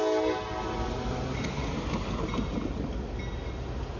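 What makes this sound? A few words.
train horn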